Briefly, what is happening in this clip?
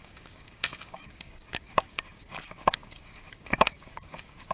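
Bicycle rolling on a road: frequent, irregular sharp clicks and rattles over a faint, steady high whine.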